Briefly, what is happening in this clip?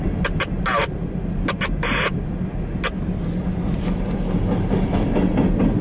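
Empty CSX coal train's hopper cars rolling past, heard through a car's windshield: a steady rumble with irregular clicks and clanks from the wheels and cars.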